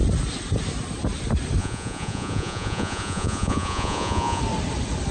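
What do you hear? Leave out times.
Hurricane wind and rain buffeting the car, with gusts and many dull thumps.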